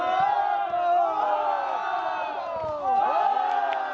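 A small crowd of people shouting and cheering together in long, overlapping yells, easing briefly about three seconds in and then rising again.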